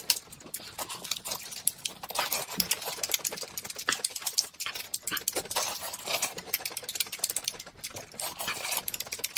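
Close-miked eating sounds: two people chewing and smacking their lips, a dense, irregular run of quick clicks and smacks.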